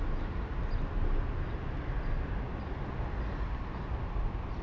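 Steady low rumble of freeway traffic on the Interstate 10 overpasses overhead.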